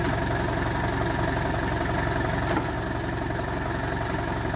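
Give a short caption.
Small lorry's engine idling steadily.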